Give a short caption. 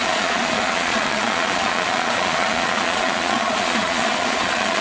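LNER A4 Pacific steam locomotive drawing slowly into the platform: a steady, loud hiss with a constant hum under it.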